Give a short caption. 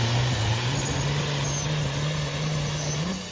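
Modified Ford farm tractor's diesel engine running flat out under load as it pulls a weight-transfer sled.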